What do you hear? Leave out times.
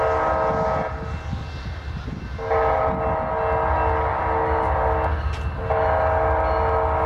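Multi-chime air horn of the approaching BNSF freight locomotive sounding a series of blasts, mostly long with one short, in the pattern of a grade-crossing warning. A steady low rumble runs underneath.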